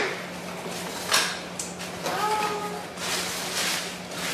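A cardboard shipping box knocked and handled, then plastic packaging rustling and crinkling as the items are pulled out of the box.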